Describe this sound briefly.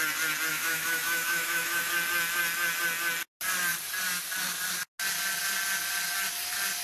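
Electric angle grinder running with a steady high whine as it sands a wooden axe handle and grinds steel, its pitch sagging briefly under load and cutting off abruptly several times.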